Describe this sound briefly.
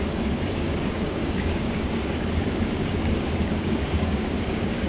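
Small stream of muddy water running steadily over rocks and gravel.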